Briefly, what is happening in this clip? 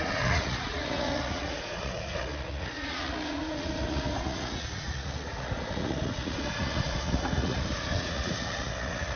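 Small radio-controlled helicopter flying, its rotor and motor whine rising and falling in pitch over a steady low rumble.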